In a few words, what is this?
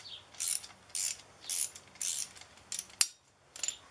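ratchet wrench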